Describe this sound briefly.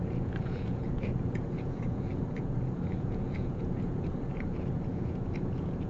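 A person chewing a mouthful of fried chicken sandwich close to the microphone, with small irregular crunches from the crispy breading, over a steady low background hum.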